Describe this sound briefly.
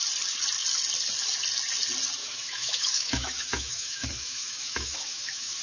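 Kitchen tap running into a stainless steel sink while a raw whole chicken is rinsed under it.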